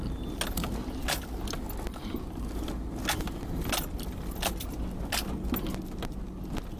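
Keys jangling inside a moving vehicle, with sharp irregular clinks as it jolts along a dirt road, over the steady low rumble of the engine and tyres.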